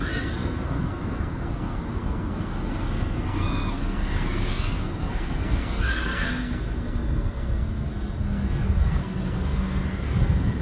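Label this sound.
FPV drone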